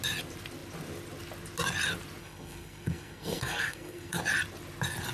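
A metal spoon stirring and tossing a dressed bulgur salad in a bowl: a series of irregular scrapes and clicks as the spoon catches the bowl.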